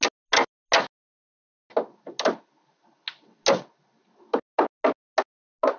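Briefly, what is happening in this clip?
Small magnetic balls snapping onto a magnetic-ball wall with sharp clicks, as strips and stacks of balls are pressed into place, with stretches of grainy rattling from the loose balls in between.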